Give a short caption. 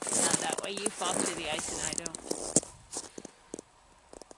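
Footsteps crunching through snow at a walking pace.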